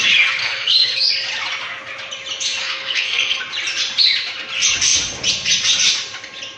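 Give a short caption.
A flock of budgerigars chattering continuously, many overlapping chirps, warbles and squawks, with a faint steady hum beneath.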